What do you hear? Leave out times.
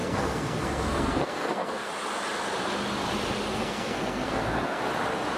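Heavy lorry traffic passing close by on a road.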